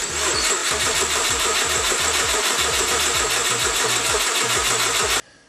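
Subaru EG33 flat-six turning over on the starter for about five seconds without catching, a fast, even rhythm that stops suddenly. This fits the ECU sending no ignition signal to the coils.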